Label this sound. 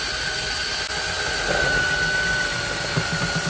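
drill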